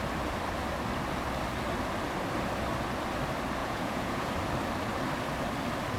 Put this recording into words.
The river "Rems" at noon on a rainy spring day.